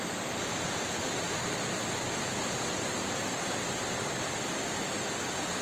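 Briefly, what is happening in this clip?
Heavy rain and floodwater running down a street, a steady rushing noise that does not change.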